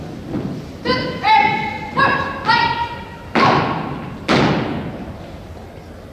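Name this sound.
marching footsteps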